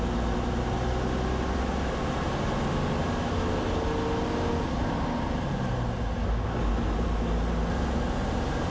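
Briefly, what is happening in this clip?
Diesel bus engine heard from inside the cabin while the bus is on the move, its pitch rising and dropping back several times as it pulls up through the gears, over steady road noise.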